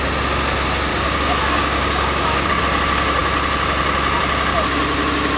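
Fire engine's motor running steadily to drive the pump that feeds the water hoses: a low drone with a steady high whine over it.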